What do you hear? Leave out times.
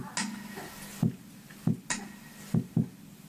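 Hugh Tracey kalimba played percussively.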